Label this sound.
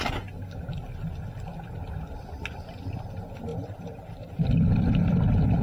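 scuba breathing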